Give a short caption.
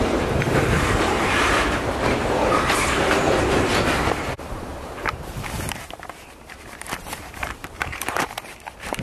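A freight train of covered hopper cars rolling past at close range: steel wheels rumbling and clattering on the rails, with frequent metallic clanks.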